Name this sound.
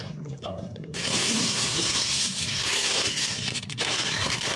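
food wrapper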